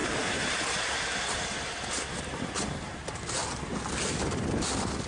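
Carbureted Chevrolet 305 four-barrel V8 running at a cold idle just after a start, on a choke that sticks a little, with wind on the microphone. Regular crunches of footsteps in frozen snow, about one every two-thirds of a second.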